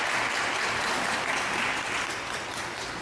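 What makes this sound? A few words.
applause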